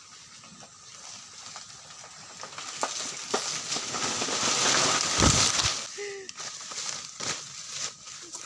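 A banana plant toppling: its leaves rush louder and louder through the canopy and it lands with a heavy thud about five and a half seconds in. Afterwards footsteps crackle over dry banana leaves.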